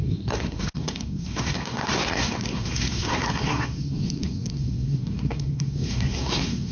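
A knife blade scraping soil and flesh from the base of a red-capped russula mushroom's stem, with dry leaf litter rustling under the hands. Short scattered scrapes and crackles, the loudest about two seconds in, quieter for a couple of seconds past the middle.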